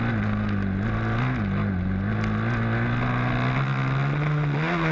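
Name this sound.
dirt bike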